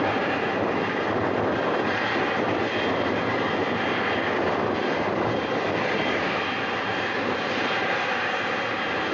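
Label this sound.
jet engine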